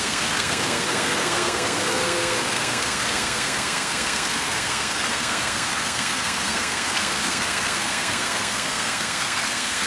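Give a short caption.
Fountain water splashing steadily, spilling from the tiered bowl and from arcing jets into the basin.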